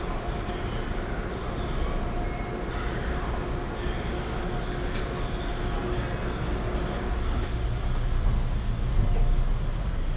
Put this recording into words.
Walk into the Station platform, Station Message Broadcast